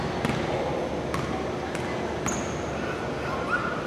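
Basketballs bouncing on a hardwood gym floor: several sharp, unevenly spaced bounces.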